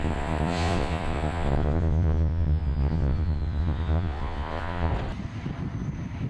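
Heavy S-300PM2 missile launcher vehicle driving over rough field ground: a loud, steady engine and running-gear rumble with occasional knocks. A faint high whine slides slowly down in pitch over the first few seconds.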